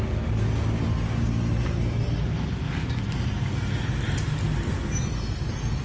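A motor vehicle's engine idling steadily, a low, even hum.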